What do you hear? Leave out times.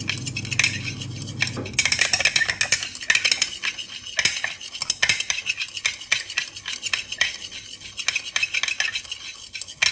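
Glass stirring rod clinking and scraping rapidly against the inside of a glass beaker, mixing citric acid into an L-arginine solution.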